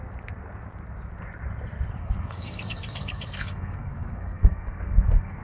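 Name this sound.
bird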